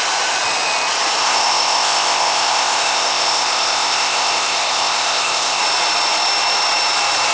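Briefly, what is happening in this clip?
Portable bandsaw cutting through thin-wall stainless tube.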